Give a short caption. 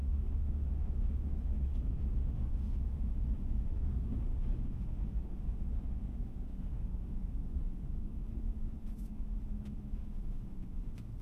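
Mercedes-Benz W126 driving along a highway, heard from inside the cabin: a steady engine drone over loud, low road rumble.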